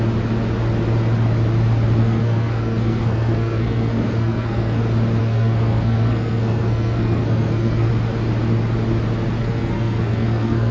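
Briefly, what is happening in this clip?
R160A subway train standing at the platform, its air-conditioning and auxiliary equipment giving a steady hum with a strong low drone and several fainter tones above it.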